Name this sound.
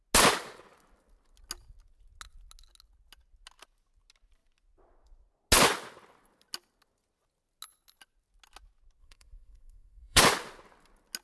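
shotgun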